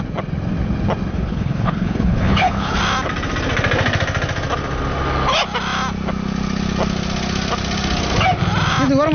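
A motorcycle engine running steadily in a film soundtrack, its drone changing pitch at scene cuts, with a man's voice shouting near the end.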